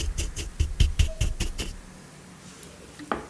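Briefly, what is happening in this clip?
A fluffy fuzzy cover rubbed and pressed directly over the grille of a Rode NT-USB Mini microphone, giving rapid, close, muffled brushing strokes with a deep rumble.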